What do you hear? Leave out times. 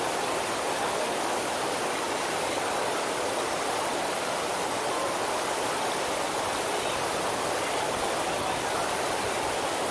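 Steady rush of water from a FlowRider sheet-wave machine, a thin sheet of pumped water pouring continuously up and over the padded wave surface.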